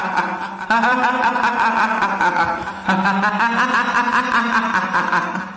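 A woman's high, eerie, quavering laugh, the stock kuntilanak ghost cackle, coming in drawn-out phrases: one runs on at the start, new ones break in about a second in and about three seconds in, and the last fades out near the end.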